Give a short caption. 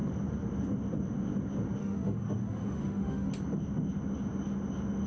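Cabin running noise of an E5 series Shinkansen: a steady rush and rumble with a constant low hum and a thin, steady high whine, with a few faint clicks.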